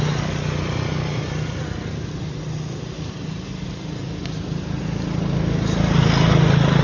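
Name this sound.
vehicle engine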